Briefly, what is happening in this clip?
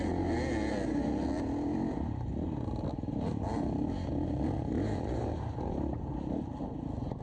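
Off-road dirt bike engine heard up close from the rider's helmet, revving up and easing off again and again as it is ridden along a tight, rough trail, with clatter from the bike over the bumps.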